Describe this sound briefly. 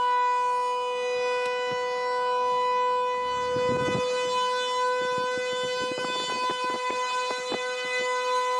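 Outdoor warning siren sounding a steady alert tone.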